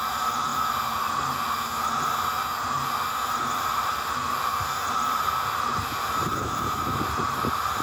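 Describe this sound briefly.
Algolaser DIY kit 5 W diode laser engraver running while it engraves: a steady whine and hum from the laser module and the stepper motors driving the head back and forth.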